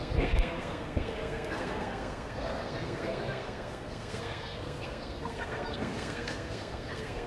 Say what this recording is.
Sound effects > Human sounds and actions
20250326 CarrerdeSantAdria Humans Traffic Construction Monotonous
Urban Ambience Recording in collab with Martí i Pous High School, Barcelona, March 2025, in the context of a sound safari to obtain sound objects for a sound narrative workshop. Using a Zoom H-1 Recorder.
Construction, Humans, Monotonous, Traffic